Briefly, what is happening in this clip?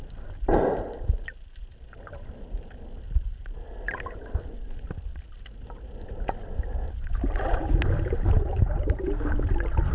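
Underwater sound heard through a GoPro's waterproof housing.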